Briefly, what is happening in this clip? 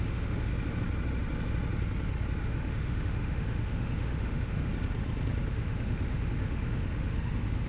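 Indian FTR1200's 1203cc V-twin engine running steadily as the motorcycle rolls slowly at low speed, heard from the rider's seat as a loud, even low sound.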